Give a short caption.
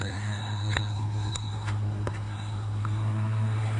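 Electric motor and propeller of a radio-controlled Beech Staggerwing model biplane in flight.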